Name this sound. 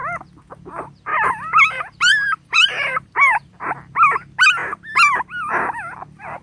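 puppy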